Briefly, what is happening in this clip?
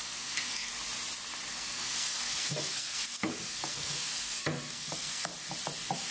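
Seafood and onion sizzling in chili oil in a hot frying pan, a steady hiss throughout.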